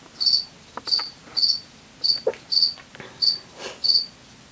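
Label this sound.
cricket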